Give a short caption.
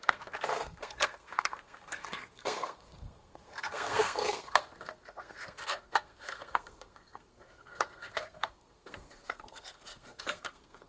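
Hands handling the parts of a Sony TFM-7350W portable radio during reassembly: irregular clicks, knocks and short scrapes of plastic and metal parts.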